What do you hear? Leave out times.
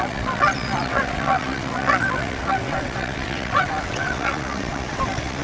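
A flock of geese honking on the lake.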